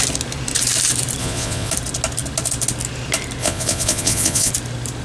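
Hands pressing and smoothing tissue paper flat onto a paper craft tag: a scatter of small taps and clicks, with a brief rustle of the tissue paper about half a second in.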